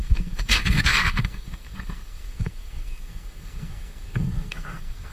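Rustling and small clicks and knocks as a small geocache pouch is handled, with one loud rustle about a second in, over a low rumble.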